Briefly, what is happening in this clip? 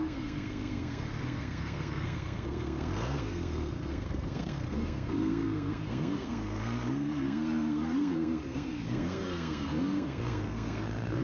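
Motocross dirt bike engines on a track, revving up and down over and over as the throttle is opened and shut, with more than one engine heard at once.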